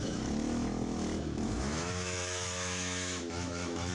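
Motorcycle with a loud exhaust being revved. The engine climbs in pitch about one and a half seconds in and holds high, dips briefly near the end, then holds high again.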